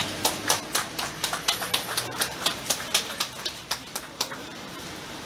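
Small crowd applauding with scattered, separate claps that thin out and stop about four seconds in.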